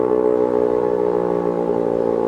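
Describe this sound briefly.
E57 electromechanical siren winding down during a fire-alarm (Feueralarm) test. Its many-toned wail slides slowly lower in pitch and fades.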